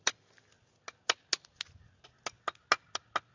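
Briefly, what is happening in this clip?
Rapid hammering.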